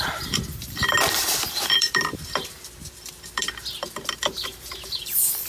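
Metal clicks and clinks from working a Pittsburgh 8-ton hydraulic bottle jack: the handle on the release valve lets the ram down, and the extension screw on the ram is turned up. The loudest, sharpest clinks come between a half and two and a half seconds in, followed by quieter clicks.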